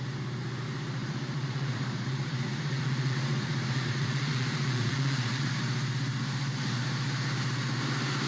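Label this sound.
diesel locomotive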